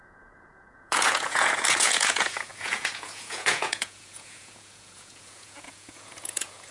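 A cat crunching dry kibble: a dense run of crunching for about three seconds, then a few faint clicks near the end.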